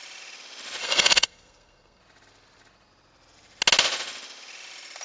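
A spade slamming into a smashed plastic-cased portable TV twice, each blow a loud crash of cracking plastic and glass. Between the blows the spade scrapes and grinds on the broken casing.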